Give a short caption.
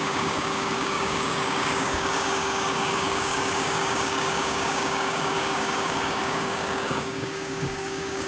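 Hand-held soldering torch burning steadily as its flame heats a brass fitting on copper pipe to sweat a solder joint, a constant hiss with a steady hum in it. The torch is turned up high, which the plumber afterwards thinks was a little too high and risked overheating the brass so it would not draw the solder.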